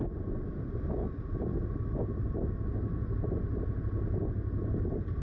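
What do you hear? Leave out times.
Motorcycle riding along, its engine running under a steady rush of wind over a helmet-mounted microphone.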